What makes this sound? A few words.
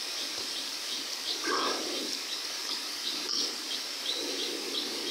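chirping animal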